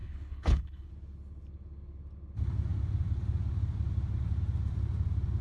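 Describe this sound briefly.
Steady low engine and road rumble of a pickup truck, heard from inside the cab, broken by a few sharp thumps.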